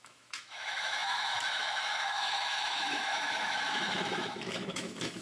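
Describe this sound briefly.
Wooden toy train and wagon rolling through a wooden railway crossing platform, pushing its gates aside.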